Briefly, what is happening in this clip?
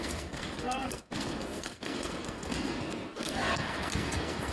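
Badminton rackets striking a shuttlecock in fast doubles rallies: sharp hits echoing in a large arena over crowd noise.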